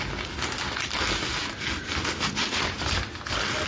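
Clear plastic bag crinkling faintly as it is handled and opened, in small irregular crackles.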